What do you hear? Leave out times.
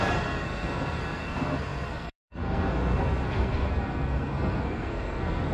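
Wuppertal Schwebebahn suspended monorail running, its steel wheels rolling on the overhead rail with a continuous rumble.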